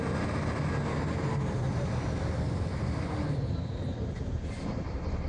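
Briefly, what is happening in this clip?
Volvo B7R coach's diesel engine running while the bus drives, heard from inside the passenger cabin, a steady low hum mixed with road noise.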